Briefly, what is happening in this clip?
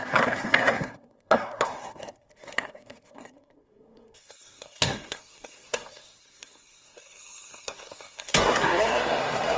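Kindling and split wood being handled and broken in a steel wood-stove firebox: bursts of scraping, cracking and knocking.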